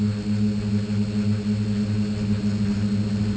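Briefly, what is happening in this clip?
Tricopter's electric motors and propellers droning steadily as heard from its onboard camera.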